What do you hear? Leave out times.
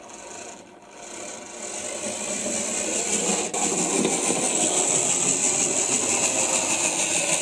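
Model railway trains running on the track: a steady whir of a small electric motor with rattling wheels.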